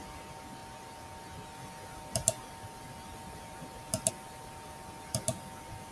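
Computer mouse button clicked three times, each click a quick pair of ticks as the button is pressed and released, over a faint steady hum.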